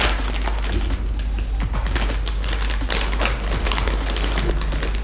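Crinkly plastic Funyuns chip bag rustling in short, irregular crackles as a hand rummages inside it.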